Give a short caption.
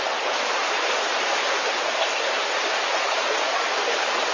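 Small stream water flowing over rocks: a steady, even rush of water.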